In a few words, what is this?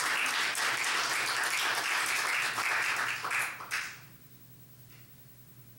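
applause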